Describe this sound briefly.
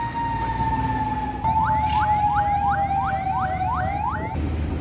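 Fire truck sirens.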